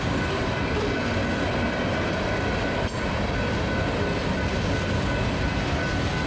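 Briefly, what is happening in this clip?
Iron ore hopper cars of a freight train rolling past: a loud, steady rumble of steel wheels on rail.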